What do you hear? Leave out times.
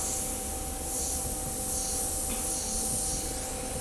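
Airbrush hissing as it sprays paint in short passes, the air swelling and dropping as the trigger is worked, with a steady hum underneath.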